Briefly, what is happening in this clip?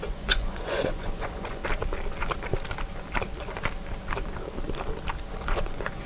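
Close-miked chewing and slurping of malaxiangguo, spicy stir-fried Chinese glass noodles and seafood, with many small wet mouth clicks and smacks.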